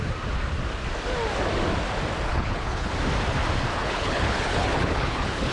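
Gulf of Mexico surf washing onto the beach, with wind buffeting the microphone in a steady low rumble.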